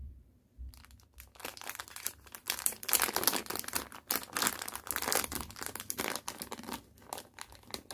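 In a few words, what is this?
plastic bag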